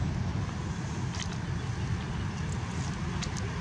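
Wind buffeting the microphone outdoors, a steady low rumble, with a few light clicks of pebbles knocking together.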